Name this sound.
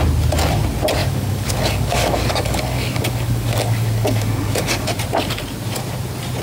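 book pages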